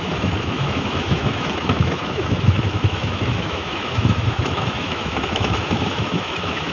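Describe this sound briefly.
A dense school of fish thrashing in a pursed ring net beside the boat: a continuous rushing splash with many small irregular slaps on the water.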